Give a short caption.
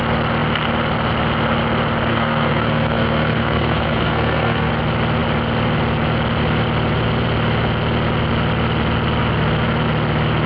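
Steady drone of a light high-wing airplane's engine and propeller, heard from inside the cabin in level flight.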